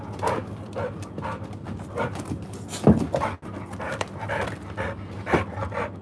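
American Bully dog panting in quick, regular breaths, with a sharp thump about three seconds in.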